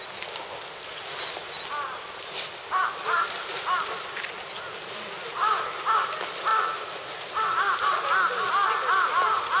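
Crows cawing: a few scattered calls at first, then a fast, steady run of caws in the last few seconds.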